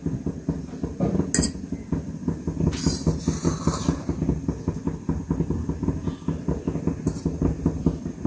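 A steel ladle clinking and scraping against a steel kadai and bowl as blanched spinach is lifted out of boiling water, with soft water splashes and a faint steady bubbling underneath. There is a sharper clink about a second in.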